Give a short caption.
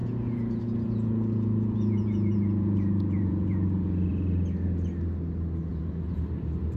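Road traffic passing on a multi-lane road, engine notes swelling and dropping in pitch as vehicles go by, with birds chirping throughout.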